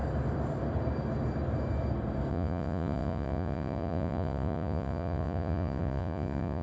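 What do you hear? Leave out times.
SCT Logistics diesel-electric locomotives passing close, engines running with a steady whine over the low rumble of the train.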